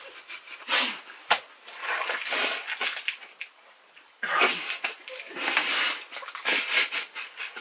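Two people laughing hard, in wheezing, breathless bursts, with a short lull about three and a half seconds in.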